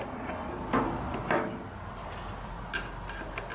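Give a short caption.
A hammer tapping a small tapered pin into a hole in a 47RE transmission valve body to plug it flush.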